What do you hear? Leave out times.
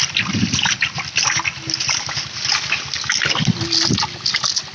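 Hands digging and scooping in wet paddy-field mud and muddy water: irregular squelches, slaps and small splashes.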